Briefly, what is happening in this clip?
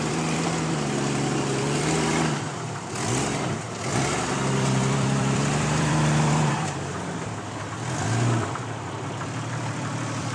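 4x4 engine revving up and down again and again as the vehicle works under load on a tow strap over rough off-road ground.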